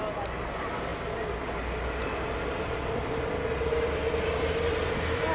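Steady low rumble and hiss of open-air ambience at sea. A steady hum comes up about halfway through, and there are faint distant voices.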